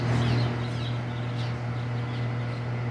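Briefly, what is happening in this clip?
A colony of cliff swallows calling with many short, quick chirps around their mud nests, over a steady low machinery hum.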